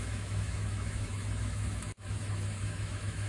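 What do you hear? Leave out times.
Tomato-and-greens masala sizzling in a nonstick pan on the stove, over a steady low hum.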